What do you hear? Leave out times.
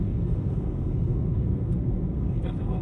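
Steady low rumble of road and engine noise inside a moving car.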